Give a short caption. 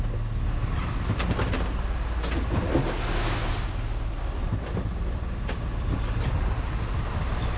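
Fishing boat's engine running under a steady rush of strong wind and waves breaking against the hull in rough seas, with scattered knocks and splashes.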